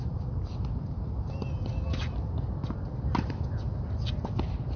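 A tennis ball struck on a hard court: one sharp pock a little over three seconds in, with a few fainter ticks, over a steady low rumble.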